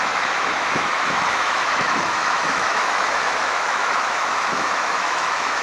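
Steady rushing outdoor noise, with faint low thumps at irregular intervals, about one or two a second.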